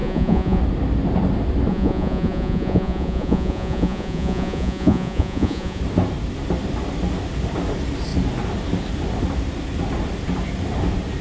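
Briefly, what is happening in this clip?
Long metro escalator running: a steady low rumble and hum with continual light clicking from the moving steps.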